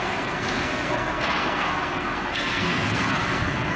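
Youth ice hockey game at the rink: steady background rink noise, broken about half a second, a second and a half and two and a half seconds in by short sharp sounds of play on the ice.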